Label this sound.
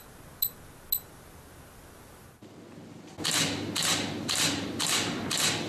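camera shutter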